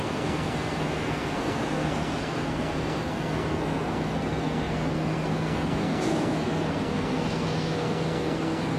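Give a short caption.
Jet airliner taking off.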